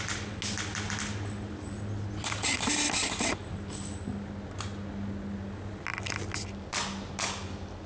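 Airsoft guns firing: several quick sharp shots in the first second or so, a loud rapid string of shots about three seconds in, and more shots after six seconds.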